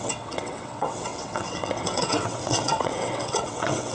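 Scattered light clicks and clinks of a recoil spring being pressed down inside a PVC tube on a dial scale, coming more often from about a second in, with a faint low hum underneath.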